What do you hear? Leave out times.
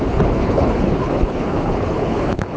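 Steady rushing of the fast-flowing Indus River close by, mixed with wind buffeting the microphone.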